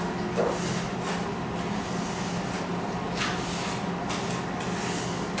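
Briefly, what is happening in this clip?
Restaurant room noise: a steady low hum with occasional short knocks and clatters, about five in all.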